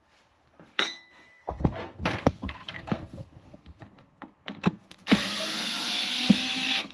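Power Fist cordless electric screwdriver backing out self-tapping screws. A motor whine that cuts off just after the start, then clicks and rattles of handling. Another run of about two seconds, its whine slowly rising in pitch, follows, and a few sharp clinks come near the end.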